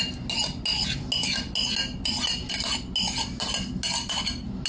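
Metal utensil scraping and tapping yogurt out of a bowl onto a plate: a quick, even run of clinks against the dish, about four a second.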